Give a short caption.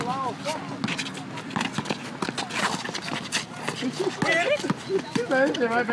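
Pickup basketball game on an outdoor asphalt court: scattered thuds of the ball bouncing and sneaker footsteps running, with players' voices and shouts coming and going.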